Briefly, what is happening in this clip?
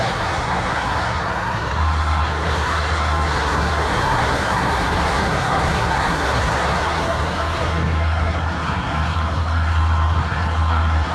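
Steady interstate highway traffic: tyre noise and the diesel engines of passing heavy trucks.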